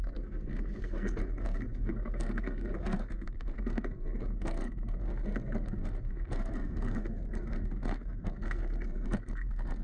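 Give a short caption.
Mountain bike descending a rough, rooty dirt trail at speed, heard from a GoPro on the bike or rider: a steady loud low rumble of the tyres on dirt and air rushing past. Through it runs a rapid stream of sharp clattering knocks as the bike rattles over roots and bumps.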